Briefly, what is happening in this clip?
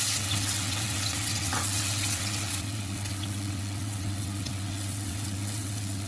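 Spice paste sizzling as it fries in oil in a pan, over a steady low hum.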